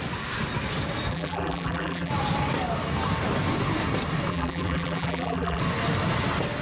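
Model train running: a steady rumble with a sharp click about every second and a quarter, like wheels passing rail joints.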